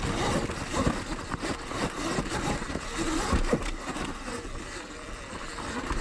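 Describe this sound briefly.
Sur Ron electric dirt bike working slowly down a rocky trail: the tyres crunch and knock over loose stones and rock steps, and the chassis rattles, with repeated knocks and clatter throughout.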